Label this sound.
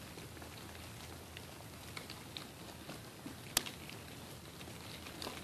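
cockroaches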